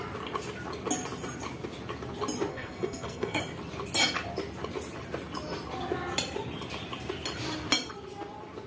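Metal fork scraping and clinking against a ceramic bowl while twirling fried instant noodles, several sharp clinks scattered through, with chewing between them.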